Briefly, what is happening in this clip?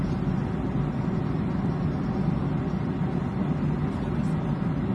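Steady low rumble of an airplane, with faint steady tones above it.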